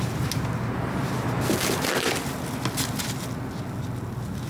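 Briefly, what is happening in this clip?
Plastic wrapping crinkling and rustling as a wrapped bundle is handled.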